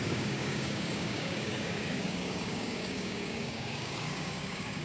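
Busy city street traffic: a steady drone of passing engines that slowly fades.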